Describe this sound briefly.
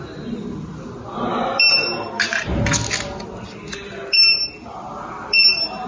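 E200N barcode and QR-code reader giving short, high beeps, mostly in twos and threes, each beep confirming a successful code read. Between the beeps come rustles and knocks as paper code labels are handled.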